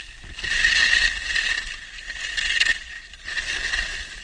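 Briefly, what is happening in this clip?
Skis scraping and hissing over packed, groomed snow through a run of turns.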